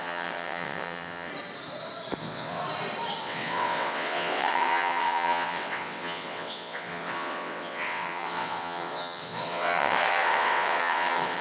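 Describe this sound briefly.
Basketball game in a large gym: the ball bouncing on the hardwood court among short knocks of play, with voices calling out, all echoing in the hall.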